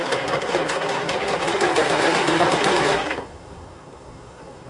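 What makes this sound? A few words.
sewing machine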